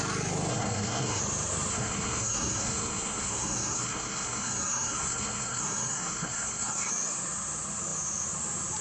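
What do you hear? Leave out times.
Steady high-pitched chorus of insects, wavering slowly in level and pitch.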